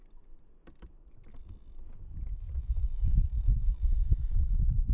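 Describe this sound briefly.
A small rowing boat on a lake while a trout is played and netted: water splashing and slapping at the hull and oar.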